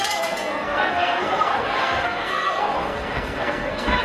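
Boxing ring bell ringing to start the round. Its bright metallic ring fades within about the first second, over a crowd shouting and chattering.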